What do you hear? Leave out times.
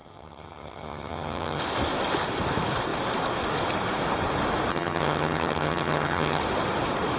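River rapids rushing around a kayak's hull, with wind on the microphone.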